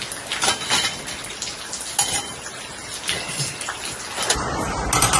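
Irregular light clicks and taps of a small folding metal camp stove and a knife being handled, with a quick, louder cluster of clicks near the end.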